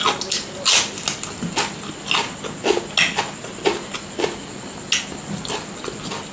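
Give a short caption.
Close-up eating sounds of rice and rohu fish curry eaten by hand: chewing and lip smacks in a stream of short, wet clicks.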